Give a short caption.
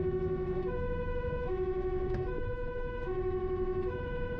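Fire truck's two-tone siren sounding continuously, switching back and forth between a lower and a higher note. It is heard from inside the cab over the truck's engine rumble.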